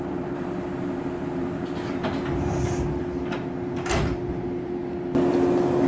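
Passenger sliding door of a JR 115-series electric train car opening about four seconds in, over a steady hum from the stationary car's equipment. A few clicks come before it, and the background gets louder near the end.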